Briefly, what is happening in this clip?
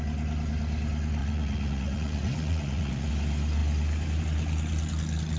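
Classic cars' engines running loudly as the cars drive slowly past one after another, a deep, steady exhaust note.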